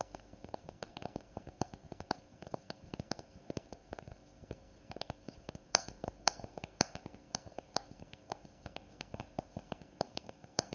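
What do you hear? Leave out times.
Long fingernails tapping on small blocks of light wood close to the microphones.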